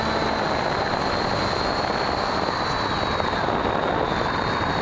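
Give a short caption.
Bixler model plane's electric motor and pusher propeller heard through its onboard camera: a steady high whine over heavy wind rush in low flight.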